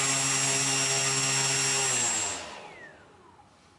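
Brushless outrunner motor and propeller of a multicopter running steadily at part throttle, its propeller balanced with a small added weight, then spinning down as the throttle is cut: the whine falls in pitch and fades out about three seconds in.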